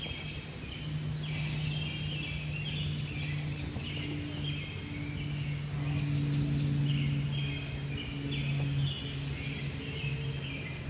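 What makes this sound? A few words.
birds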